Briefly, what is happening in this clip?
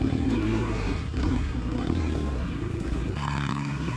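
Single-cylinder trail motorcycle engine running under load as it is ridden, its pitch rising and falling again and again with throttle and gear changes.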